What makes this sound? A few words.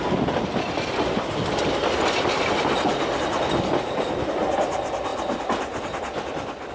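steam locomotive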